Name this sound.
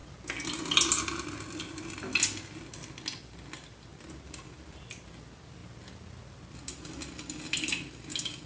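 liquid pouring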